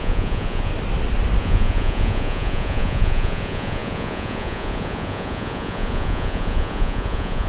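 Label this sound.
wind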